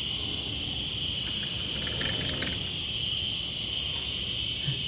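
A male cicada singing: a loud, steady, high-pitched buzz that never breaks.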